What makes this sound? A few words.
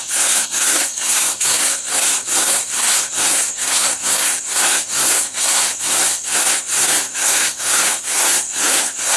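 crosscut saw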